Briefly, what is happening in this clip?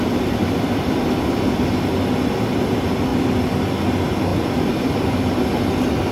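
Steady rush of airflow and engine noise in a Boeing 737 cockpit on final approach.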